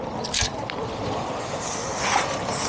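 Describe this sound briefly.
Fishing tackle being handled as a fish is played on a pole and netted: scattered clicks and knocks of the pole and landing net.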